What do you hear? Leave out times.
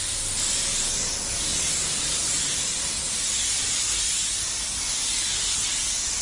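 Paint spray gun hissing steadily while spraying clear coat.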